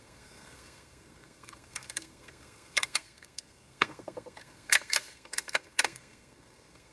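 Sharp clicks and clacks from handling the Savage Mark II rifle between shots, coming singly and in quick clusters of two or three over about four seconds.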